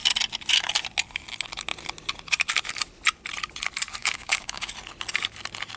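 Hands handling small plastic toy road pieces and their packaging: a dense run of light clicks and crinkles.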